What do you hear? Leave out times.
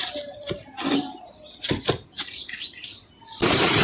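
Metal lock body rubbed by hand on sandpaper.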